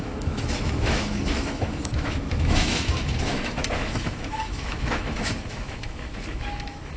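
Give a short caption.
Tram running along the track, heard from inside the cab: a strong low motor hum with the wheels clicking over rail joints.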